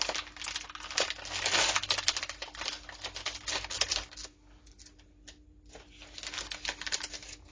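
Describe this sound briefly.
A bag of SweeTarts Chewy Fusions candy being torn open at its tear notch and crinkled in the hands.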